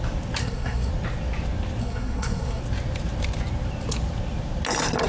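Small clear plastic packaging and drone-motor parts being handled on a workbench mat: a few light clicks, then about a second of quick crackling clicks near the end, the loudest part.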